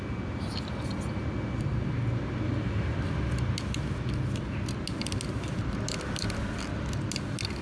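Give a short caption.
A knife blade scraping and shaving the cut edge of a clear plastic syringe barrel to sharpen it, in short irregular scratchy strokes and clicks, over a steady low background rumble.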